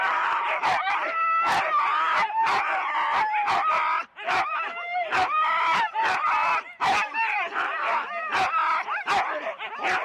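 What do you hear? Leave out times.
Siberian huskies barking and whining excitedly, many at once: overlapping high-pitched calls and sharp yelps with no break. It is the pre-start clamour of a sled dog team held back on the line, eager to run.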